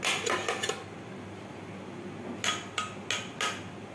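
A stainless steel blender jar knocked against the rim of a ceramic bowl to shake out blended banana. Sharp metallic knocks come three in quick succession, then four more after a short pause.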